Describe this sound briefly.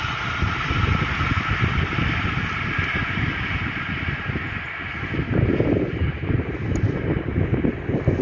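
Passenger train passing a level crossing at speed.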